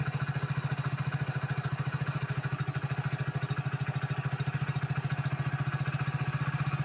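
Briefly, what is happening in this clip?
Hero Splendor BS6 motorcycle's single-cylinder engine idling steadily with the bike on its centre stand, turning the rear wheel through the drive chain.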